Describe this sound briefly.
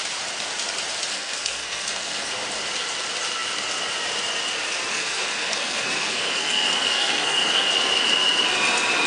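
Steady rain falling.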